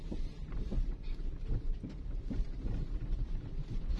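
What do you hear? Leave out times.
Car crawling over a rough, stony dirt road, heard from inside the cabin: a loud low rumble from the tyres, with frequent short knocks and jolts as the car rides over the bumps.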